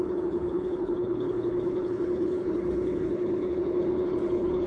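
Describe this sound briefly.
Heng Long 1/16 radio-control KV-1E tank running: a steady mechanical whine from its electric drive and gearbox mixed with the simulated engine sound of its sound unit.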